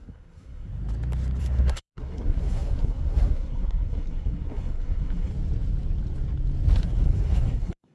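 A vehicle driving over a rough dirt road, heard from inside: a loud, steady low drone of engine and tyre noise. It breaks briefly about one and a half seconds in and cuts off suddenly near the end.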